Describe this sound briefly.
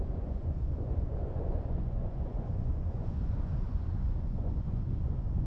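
Wind buffeting the microphone of a helmet-mounted 360 camera while riding an electric scooter at speed: a loud, steady, low rumble of noise.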